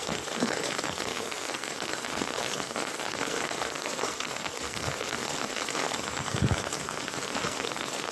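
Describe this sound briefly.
Steady rain falling, with many separate drops ticking on the surfaces around.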